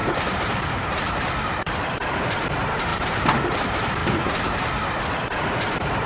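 A steam train running at speed: a loud, dense, steady clatter and rumble, with one sharper crack about three seconds in.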